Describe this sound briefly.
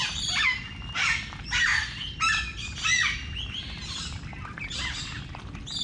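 Dense chatter of bird calls: many short squawks and chirps, one after another without a break, over a low steady hum.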